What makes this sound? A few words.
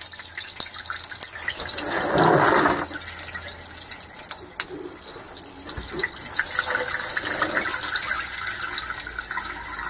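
pouring water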